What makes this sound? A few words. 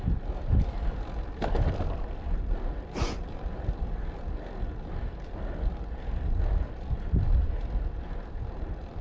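wind noise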